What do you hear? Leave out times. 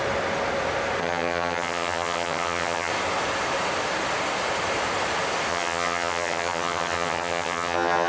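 Steady engine and airflow noise inside an aircraft cabin in flight, with a faint steady hum.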